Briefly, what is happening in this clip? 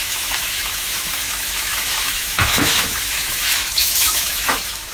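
Cream sauce sizzling steadily around pasta in a frying pan.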